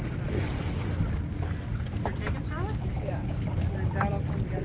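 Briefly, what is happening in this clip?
Steady low rumble of wind on the microphone, with faint voices calling now and then and a few brief knocks.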